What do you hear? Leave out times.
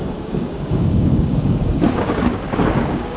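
Thunderstorm: rain hiss fading in.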